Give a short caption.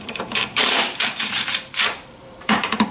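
Ratchet wrench clicking in short, irregular bursts as throttle body bolts are backed out.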